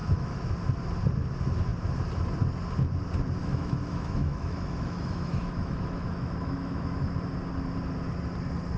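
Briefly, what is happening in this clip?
Jet airliner cabin noise during taxi.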